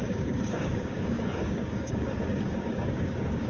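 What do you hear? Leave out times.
Steady rumble of a moving vehicle travelling along a concrete highway, engine and road noise, with a few faint ticks.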